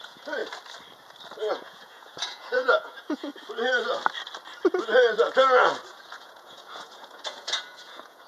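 Wordless human vocal sounds with a wavering pitch, loudest from about two and a half to five and a half seconds in, with a shorter one near the end.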